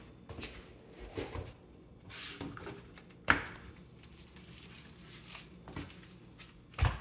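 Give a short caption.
Scattered household knocks and clatters, like doors, drawers or cupboards being opened and shut.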